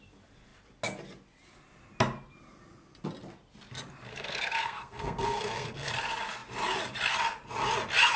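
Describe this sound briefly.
Hacksaw cutting into a brass key blank clamped at the bench edge, in runs of rough back-and-forth strokes.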